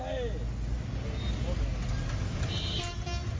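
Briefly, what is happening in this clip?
Road traffic running past.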